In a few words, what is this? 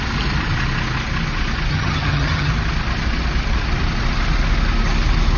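bus engine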